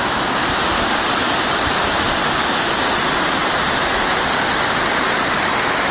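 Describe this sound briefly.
Waterfall and the rocky stream at its foot: a steady, unbroken rush of falling and churning water.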